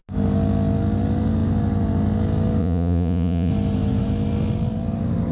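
ATV engine running at steady high revs under load in thick mud, its pitch holding nearly constant, after a brief cut-out just after the start.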